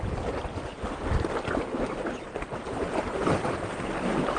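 Wind buffeting the microphone over sea waves washing against rocks: a steady rushing noise with a few louder gusts.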